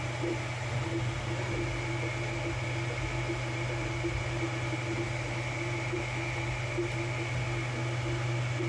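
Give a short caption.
Desktop 3D printer running while printing a plastic knob: steady fan whir with motor hum and tones.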